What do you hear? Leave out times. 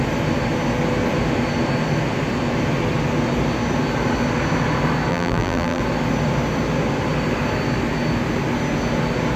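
Steady mechanical drone with a few faint steady tones, holding the same level throughout.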